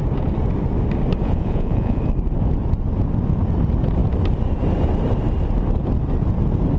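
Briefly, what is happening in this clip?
Steady wind rushing over the microphone of a hang glider in flight.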